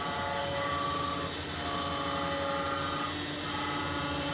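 Spindle of an OKK VP400 vertical machining centre running at about 8,400 rpm. It makes a steady, smooth whine, with higher tones that come and go.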